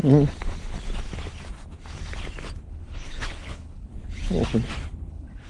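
Spinning reel cranked in short bursts, a few turns at a time with pauses between, while the rod is bent under load.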